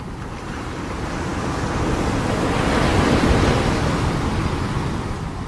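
Ocean surf: one wave rushing in, swelling to its loudest about two and a half seconds in, then fading.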